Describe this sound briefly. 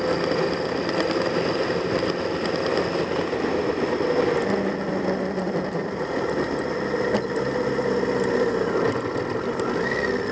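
Motorcycle engine running on the move, with road and wind noise.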